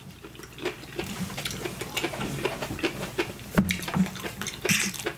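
Close-miked chewing and wet mouth sounds of a person eating, with irregular smacks and clicks. A sharper click comes about three and a half seconds in.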